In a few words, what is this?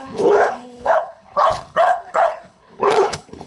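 dog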